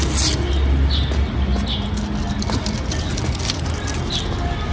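Outdoor courtyard ambience: a steady low rumble with scattered short bird chirps and a few light clicks.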